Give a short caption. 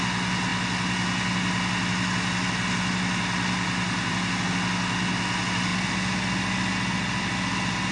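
Diesel engines of two tractors, a Massey Ferguson and a John Deere, running steadily under load as the front tractor tows the other and its loaded sugarcane trolley through rain-soaked mud.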